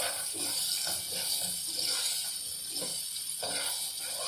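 Chopped onions sizzling faintly in hot ghee in a pot, being fried toward golden brown, with a spatula stirring and scraping them against the pot now and then.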